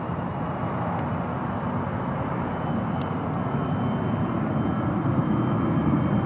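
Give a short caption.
Bombardier CRJ regional jet on its takeoff roll, its two rear-mounted General Electric CF34 turbofans at takeoff power. A steady high whine rides over a rushing engine noise that grows steadily louder as the jet comes closer.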